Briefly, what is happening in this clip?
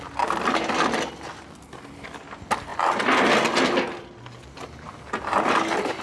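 Dolly wheels crunching and grinding over gravel in about five short pushes, under the weight of a tall homemade elevator mast.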